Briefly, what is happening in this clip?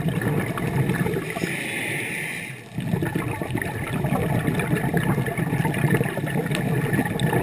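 Scuba diver breathing through a regulator underwater: a short hissing inhale.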